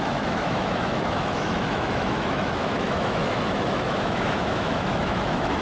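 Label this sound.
river rapids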